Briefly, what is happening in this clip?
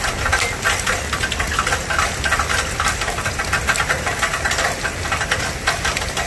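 Steady rain falling, a dense patter of many small drop taps without a break.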